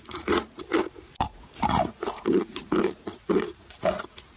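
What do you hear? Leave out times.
Close-miked chewing of chalk: quick, regular crunches of chalk being broken up between the teeth.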